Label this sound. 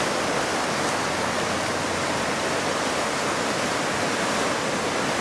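ocean waves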